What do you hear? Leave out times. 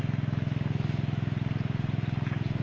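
Small engine running steadily at a constant speed, the motor pump driving the irrigation system.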